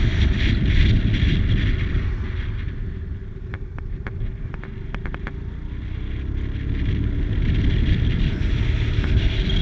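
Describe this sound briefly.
Wind rushing over the microphone of a moving SYM GTS 250 scooter, with its single-cylinder engine and tyre noise underneath.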